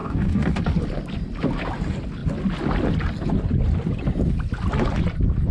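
Wind buffeting the microphone over choppy water slapping irregularly against the hull of a small boat on a lumpy sea.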